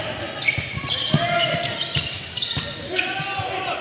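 Basketball being dribbled on a hardwood gym floor, short irregular knocks, over faint voices and crowd noise echoing in a large gym.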